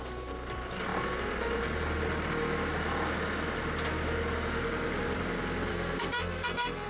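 Car horn tooted in short beeps to call the dogs, a few at the start and four quick ones about six seconds in, over the steady rumble of the engine and tyres on a dirt track heard from inside the cab.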